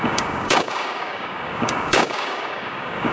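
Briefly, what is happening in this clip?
Ruger-57 pistol firing 5.7x28mm rounds.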